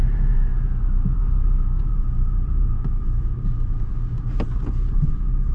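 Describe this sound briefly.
2019 BMW X5 on the move, heard from inside the cabin.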